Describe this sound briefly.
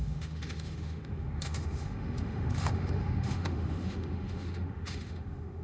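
Irregular sharp clicks and scraping from hands-on food preparation, such as cutting, over a steady low rumble.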